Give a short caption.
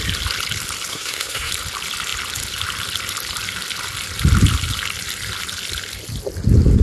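Pond vacuum's outlet hose pouring sucked-up pond water and algae sludge onto grass.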